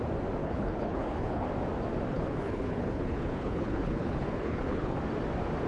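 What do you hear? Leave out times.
Storm wind and heavy sea around a tanker ploughing through rough water: a steady, dense rush of wind and waves breaking against the bow, with no let-up.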